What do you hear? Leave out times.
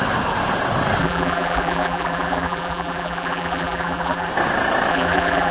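MAN TGA 26.440 truck's six-cylinder diesel engine idling steadily.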